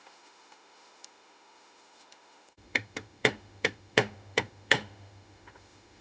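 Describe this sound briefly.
Sharp metallic clicks and taps of a small sterling silver petrol lighter and its parts being handled and worked on with hand tools.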